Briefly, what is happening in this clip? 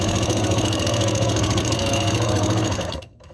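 Singer Quantum Stylist 9960 sewing machine, fitted with a walking foot, stitching a straight quilting line through the layers of a quilt.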